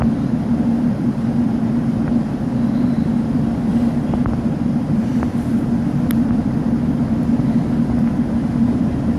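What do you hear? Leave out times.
Cabin noise of a Class 710 electric multiple unit under way: a steady hum over the running rumble.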